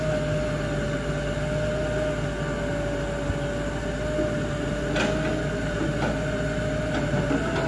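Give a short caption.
Tracked hydraulic excavator working, running steadily with a wavering whine over a low hum. A few sharp knocks cut through as it works the brush pile.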